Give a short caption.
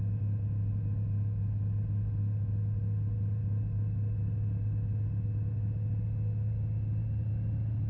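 Touring motorcycle cruising: a steady, loud engine drone with low rumble, and faint whining tones that drift slightly up and down in pitch.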